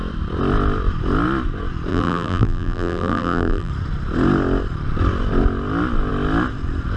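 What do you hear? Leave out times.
Yamaha dirt bike engine under way on a trail, revving up and dropping back over and over as the rider works the throttle and gears.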